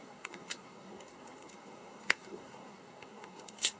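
A few sharp clicks and small cracks as channel-lock pliers work at a brittle old capacitor casing. Two stand out, one about two seconds in and a louder one near the end.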